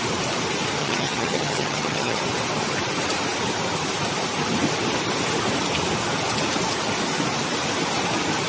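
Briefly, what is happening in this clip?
Heavy typhoon rain with wind, a steady rushing noise.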